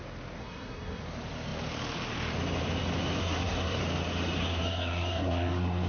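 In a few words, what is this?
truck engine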